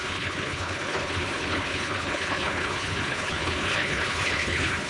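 Food sizzling in a stainless steel pan over a steady low fan hum. A spatula clinks against the pan a couple of times, and the stirring and scraping grow louder in the second half as jengkol slices and gizzards are turned.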